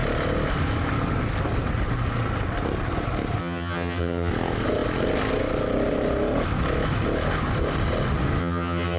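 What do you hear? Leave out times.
Single-cylinder dual-sport motorcycle riding on a dirt forest road, its engine running steadily under way, with a heavy rumble of wind on the microphone.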